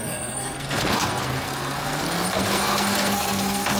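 Garbage truck engine running, its pitch rising a little over two seconds in and then holding higher, as when the truck revs up. A sharp bang about a second in, with a few lighter knocks later.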